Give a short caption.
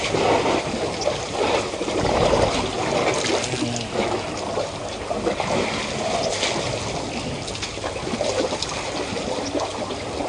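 African bush elephants drinking at a waterhole: water sloshing and splashing around their trunks and feet.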